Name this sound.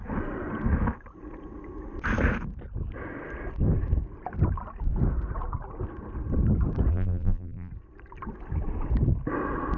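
water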